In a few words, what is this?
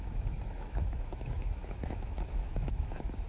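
rain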